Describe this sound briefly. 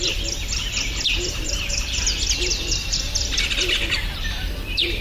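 Outdoor birdsong chorus: many small birds chirping and trilling in rapid runs, with a few sharper single chirps standing out now and then.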